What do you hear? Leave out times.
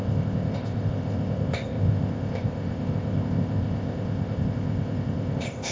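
A metal spoon clinking and scraping against a steel pan as curry is stirred, in scattered sharp taps.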